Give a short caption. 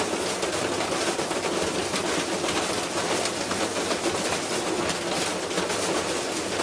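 Front-loading washing machine running with a heavy unbalanced load in its drum, shaking violently on a wooden pallet and clattering and banging continuously. It is the sign of a badly unbalanced drum hammering the machine apart.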